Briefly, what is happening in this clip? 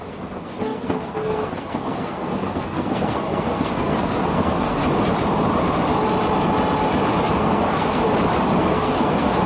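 Indian Railways locomotive horn.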